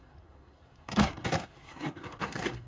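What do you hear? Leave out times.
Plastic interior trim and clips being handled and pressed into place.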